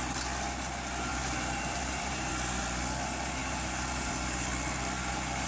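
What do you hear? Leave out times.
New Holland 70-56 tractor engine running steadily under load as it pulls a plough through the soil.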